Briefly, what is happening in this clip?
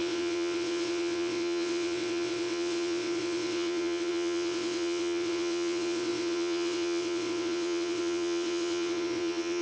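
Spindle sander switched on.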